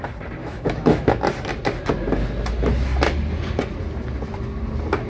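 Plastic back cover of a Lenovo ThinkCentre Edge 91z all-in-one PC being pressed and worked into place on the case: a series of irregular plastic clicks and knocks, the loudest about a second in and again about three seconds in.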